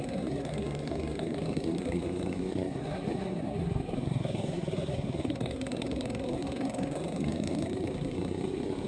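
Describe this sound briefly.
Rental racing kart's engine running at full throttle, its pitch climbing steadily several times and dropping sharply when the kart slows for the corners.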